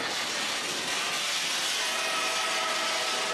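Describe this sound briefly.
Loaded freight cars rolling past close by, wheels rumbling on the rail.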